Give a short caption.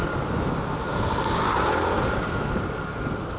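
Rusi Adventure X 150 scooter's 150cc liquid-cooled four-valve engine heard from the rider's seat.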